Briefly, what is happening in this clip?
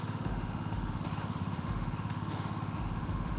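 A small engine running steadily at an even speed, with a rapid, regular pulse.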